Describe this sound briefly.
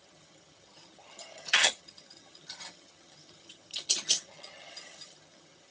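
Hand tools clicking and clattering as they are handled on a workbench.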